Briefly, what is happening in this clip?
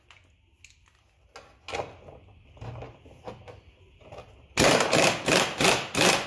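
Cordless impact wrench hammering a nut loose on a golf cart's accelerator contact-board assembly.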